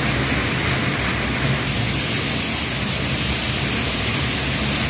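Heavy rain pouring onto a concrete courtyard floor, a steady hiss and splatter that gets brighter and hissier about two seconds in.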